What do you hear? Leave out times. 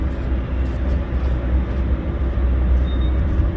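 A run of sharp squeaks and clicks.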